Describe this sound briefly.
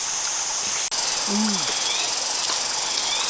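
Steady forest ambience: a constant high insect drone over the hiss of a flowing stream.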